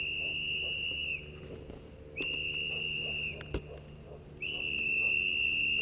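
A whistle blown three times, each a long, steady high note of about a second and a half, with roughly a second's gap between blasts.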